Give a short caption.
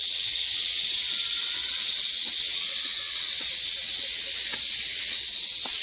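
Tropical forest insect chorus: a steady, high-pitched shrill drone.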